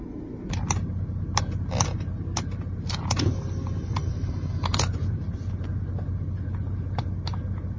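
Mercedes-Benz power seat being adjusted from the door switch: the electric seat motor sets in with a steady low hum about half a second in and keeps running, while the seat switch and memory buttons give a series of sharp plastic clicks.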